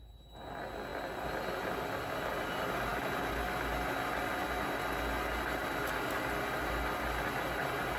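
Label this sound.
lathe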